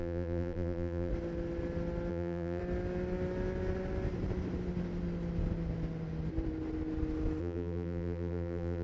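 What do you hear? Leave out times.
A Triumph Street Triple 765 RS inline-three with a Racefit Growler full exhaust, running steadily at highway speed under wind noise.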